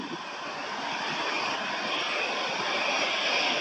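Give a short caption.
Twin jet engines of an easyJet Airbus A320-family airliner turning slowly on the runway at low power: a steady rush with a faint high whine.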